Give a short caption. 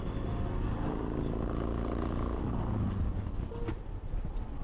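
Cruiser motorcycle riding at highway speed: its engine runs steadily under wind and road noise.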